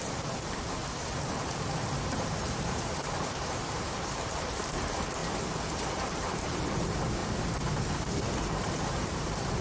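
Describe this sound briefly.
Steady heavy rain.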